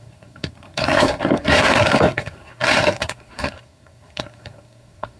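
Clear plastic wrapping and a paper envelope crinkling and rustling as they are pulled open and handled, in three bursts, followed by a few light taps.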